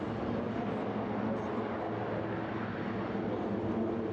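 A pair of Westland Lynx helicopters flying in formation, their rotors and turbine engines making a steady, even sound.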